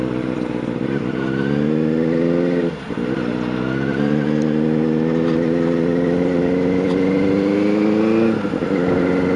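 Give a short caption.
Benelli 600i's inline-four engine, fitted with an aftermarket Ixil exhaust, pulling through the gears on a ride.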